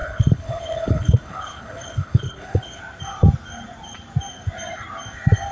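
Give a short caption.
Irregular dull low thumps and knocks, some in quick clusters, over faint distant voices and a faint evenly pulsing high chirp.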